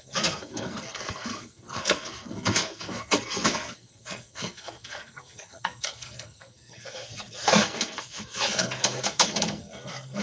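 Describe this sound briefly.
Steel fish tape being fed out of its plastic reel and pushed in behind a dashboard.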